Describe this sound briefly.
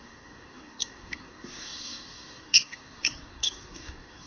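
Squirrel calls.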